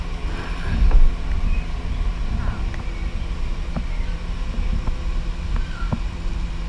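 Aviary background: a few faint, brief bird chirps and soft clicks over a steady low rumble, with a louder low rumble about a second in.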